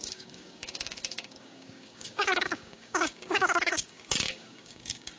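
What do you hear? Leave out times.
A nut being spun by hand onto a bolt through an aluminium skid bracket, left finger tight.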